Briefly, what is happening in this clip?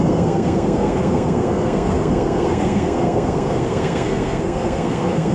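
Paris Métro MF 67 steel-wheeled train running, heard from inside the car: a loud, steady rumble of wheels on rails with a few faint clicks.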